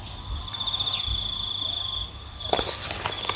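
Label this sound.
book pages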